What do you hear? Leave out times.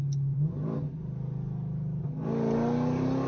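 Fifth-generation Chevrolet Camaro 2SS's 6.2-litre V8 revving over and over, its pitch climbing and dropping several times.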